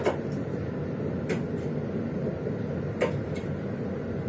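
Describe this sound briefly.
Gree Soyal air conditioner running in heating mode.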